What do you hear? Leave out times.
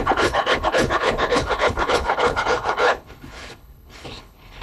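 A small steel blade scraping along a glued-up panel of plywood and MDF strips in quick rhythmic strokes.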